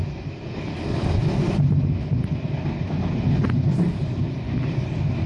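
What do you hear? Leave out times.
Electric passenger train running at speed, heard from inside the carriage: a steady low rumble and hum of the wheels on the rails, with a couple of sharp clicks along the way.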